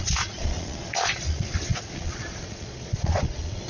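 A few soft footsteps and scuffs on brick paving, with three or four short knocks over a faint low rumble.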